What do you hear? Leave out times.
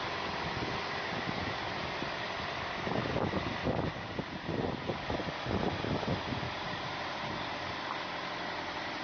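Tractor-mounted Mazaka boom solar-panel washer running steadily: engine and drive hum under a hiss, as its rotating brush sprays and scrubs the panels.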